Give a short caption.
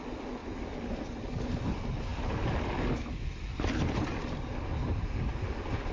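Wind rushing over the microphone as a mountain bike rolls down a rocky downhill trail, with the tyres and bike rattling over the rocks.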